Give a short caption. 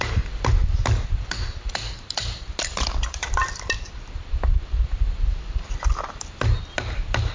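A knife chopping on a wooden board.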